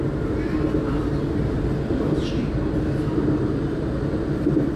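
Stationary NGT8D low-floor tram humming steadily, a low even drone, with a faint high chirp about halfway through.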